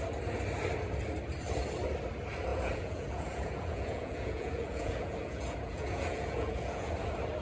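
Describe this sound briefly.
CSX freight train of container well cars rolling past, a steady rumble of steel wheels on the rails with occasional faint clicks.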